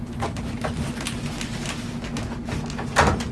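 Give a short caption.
Small dogs (Chihuahuas) scrabbling about, their claws scratching and clicking on a plastic toilet tray and a tarp, with a few short whimpers.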